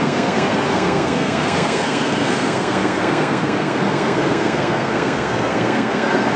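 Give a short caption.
A train running past on the rails with a steady rumble of wheels on track.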